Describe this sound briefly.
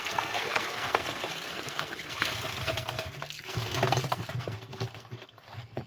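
Water splashing and sloshing as a rubber bucket trap is hauled up out of the river alongside a wooden canoe, with scattered knocks.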